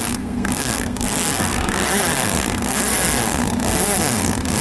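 Baitcasting reel being cranked in steady turns, about one a second, as a hooked lake trout is reeled in. The boat's motor hums steadily underneath.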